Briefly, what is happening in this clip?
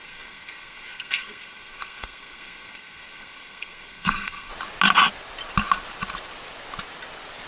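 Footsteps on a dirt forest trail: sparse faint crunches and clicks.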